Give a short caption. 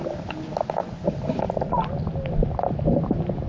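Underwater sound among carp and goldfish.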